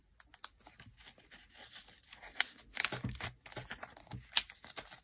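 Plastic binder pocket pages and photocards being handled, crinkling and rustling with scattered light clicks and taps.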